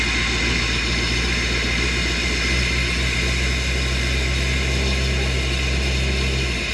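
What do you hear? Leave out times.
A 6.0-litre LS V8 (L96) in a 1964 Ford F100, running steadily as the truck drives slowly. It is heard from the hood, right beside the open air filter on the intake.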